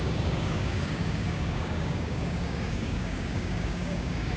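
Steady street-traffic noise: scooter and car engines running and passing, a constant low rumble.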